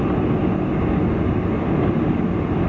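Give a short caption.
Steady rumble of a Boeing 747's engines and cabin air heard inside the passenger cabin as the airliner taxis, with a few faint steady tones over the low noise.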